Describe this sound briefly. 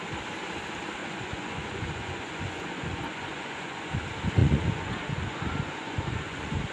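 Steady background noise, an even hiss and rumble with no clear tone.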